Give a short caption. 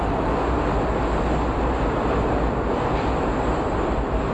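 Subway train running steadily through a tunnel: a constant rumble and rush of wheel and rail noise.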